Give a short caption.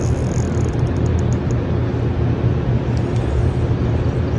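Spinning fishing reel clicking in short spells of rapid ticks as a hooked fish is fought and reeled in, over a steady low rumble.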